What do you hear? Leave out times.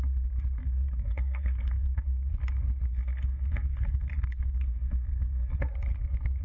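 Wind buffeting a GoPro HD camera's microphone while a mountain bike rides a rough dirt trail, a steady deep rumble with frequent small rattles and knocks from the bike over the bumps.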